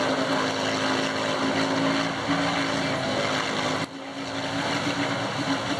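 A lifted ATV's engine running hard at a steady high throttle while its tyres spin and churn through deep, watery mud. The engine tone steps up slightly about two and a half seconds in, and the sound dips briefly about four seconds in.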